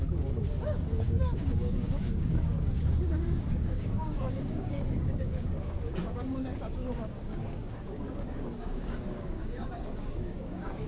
Paris, Chatelet - Les Halles RER station, Ticket vending machine
Paris, Chatelet - Les Halles, RER station, Ticket vending machine, crowd